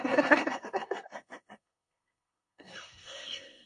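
A woman laughing: a quick run of laughs that fades out over about two seconds. After a pause, near the end, a short quiet sigh.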